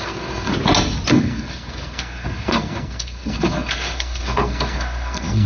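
About half a dozen sharp knocks and clicks at irregular intervals, over a faint low steady hum.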